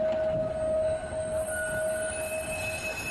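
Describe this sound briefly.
Blackpool single-deck tram running along the track with a low rumble.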